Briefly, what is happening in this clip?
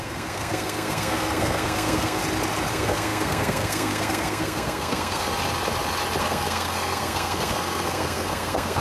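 A motor vehicle driving along a road: steady engine hum and road noise.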